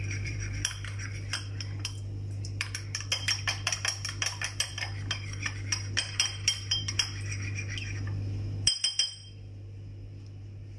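Metal spoon stirring honey and apple cider vinegar in a small ceramic dish, clinking quickly against the sides several times a second. The stirring stops about eight and a half seconds in.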